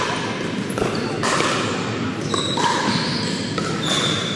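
Hard plastic pickleballs being struck by paddles in a fast rally, a quick irregular run of sharp pops that echo in a large gym.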